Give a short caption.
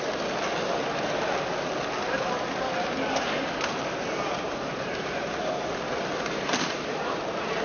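Steady chatter of many people talking at once in a large hall, with no single voice standing out.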